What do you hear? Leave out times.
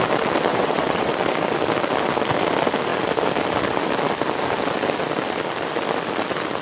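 Heavy rain falling steadily onto standing floodwater and a wet path.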